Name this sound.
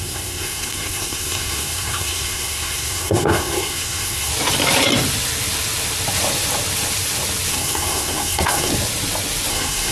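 frying pan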